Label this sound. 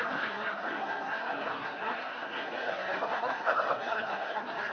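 audience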